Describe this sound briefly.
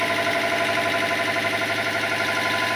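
A 5 HP air compressor driven by a three-phase electric motor, running steadily and loudly with an even, unchanging hum.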